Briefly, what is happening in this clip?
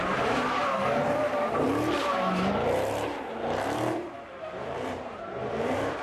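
Dodge Charger SRT Hellcat's supercharged V8 revving up and down over and over as it spins donuts, its rear tyres squealing and skidding on the pavement.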